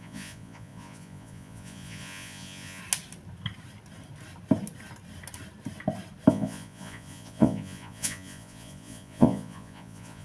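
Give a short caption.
Wooden rolling pin on a wooden board as flatbread dough is rolled and patted out.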